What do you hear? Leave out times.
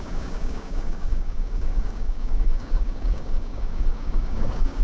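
Wind buffeting the microphone over the rush of water as a large cargo ship passes close alongside a small sailboat, its wash foaming along the hull.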